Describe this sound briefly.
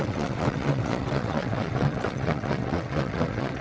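Stone jaw crusher running, a loud continuous rumble dense with knocking and rattling as rock is broken.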